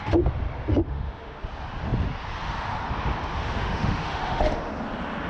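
Two sharp knocks about half a second apart from the Citroën C4's open hatchback boot being handled, then a steady rushing noise that swells briefly near the end.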